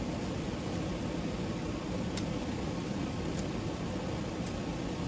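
Steady low rumbling background noise with a faint hiss, even in level throughout, and three faint short ticks around the middle.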